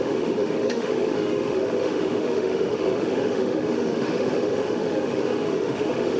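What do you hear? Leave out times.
Steady roar of the forge, with a few scattered hammer strikes on steel.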